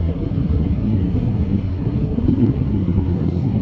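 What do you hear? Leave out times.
Airbus A320 cabin noise at a window seat over the wing: a steady rush of air and engine drone.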